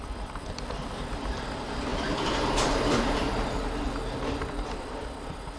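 A passing vehicle, heard as a rushing noise that swells to its loudest about two and a half seconds in and then fades away.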